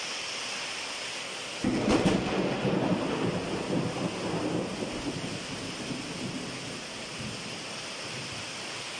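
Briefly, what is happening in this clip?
Heavy rain pouring steadily onto a concrete street, with runoff streaming off a roof edge.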